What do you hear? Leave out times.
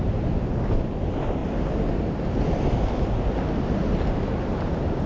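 Ocean swell breaking and washing over a rock shelf, a steady rush of surf with wind buffeting the microphone.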